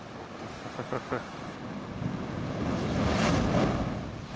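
Ocean surge forced up through a rock blowhole: a rushing noise that builds from about two seconds in to a loud hissing whoosh as the spout of water and spray shoots up, then eases slightly near the end.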